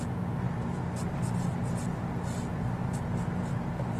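Felt-tip marker writing on paper: a run of short, irregular scratchy strokes as numbers and symbols are written out. A steady low hum runs underneath.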